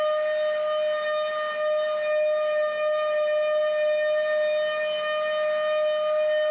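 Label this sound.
warning siren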